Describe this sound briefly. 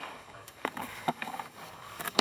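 Plastic engine-bay cowl panel being handled and fitted into place, giving irregular sharp clicks and knocks of plastic against the car body.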